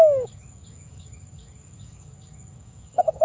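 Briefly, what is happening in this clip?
Spotted dove cooing.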